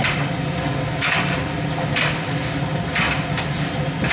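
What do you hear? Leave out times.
Miele PT 5136 tumble dryer running mid-cycle: a steady hum of the drum and fan.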